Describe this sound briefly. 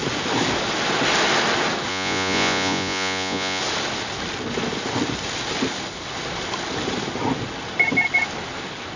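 Heavy rain and wind buffeting the microphone, with the rush and splash of floodwater thrown up by a pickup truck driving through the flooded road.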